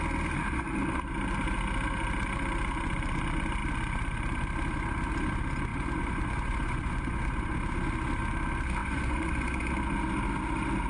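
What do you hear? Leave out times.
Motorcycle engine running steadily at road speed, heard from a camera mounted on the bike, with wind rushing past.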